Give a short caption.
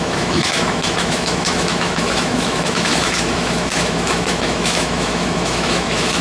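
Corgi puppy chewing and tearing at a brown paper bag: irregular crinkling and ripping of paper, with a few sharper rips.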